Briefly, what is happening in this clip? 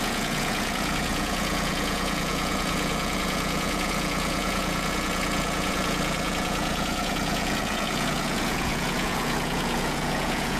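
Ford New Holland TC18 tractor's three-cylinder diesel engine idling steadily. It keeps running with the key out and the battery disconnected, refusing to shut off.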